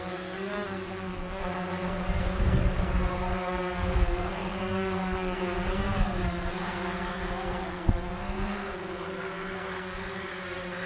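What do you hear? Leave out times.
Autel Evo quadcopter's four propellers and motors running through take-off, hover and landing: a steady multi-pitched whine that wavers up and down as the motors adjust.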